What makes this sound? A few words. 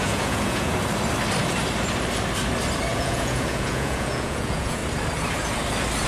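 truck traffic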